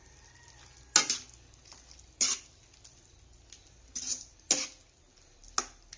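A white spoon stirring saucy pork and vegetables in a wok. It scrapes and knocks against the pan about seven times at uneven intervals, over a faint sizzle and a steady low hum.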